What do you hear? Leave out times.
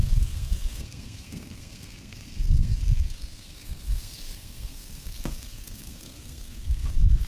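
Butter and eggs sizzling on a hot metal griddle over a fire, with dates frying in the bubbling butter and a spoon stirring and scraping among them. There are occasional low bumps and scattered short clicks.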